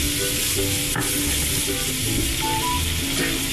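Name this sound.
frying oil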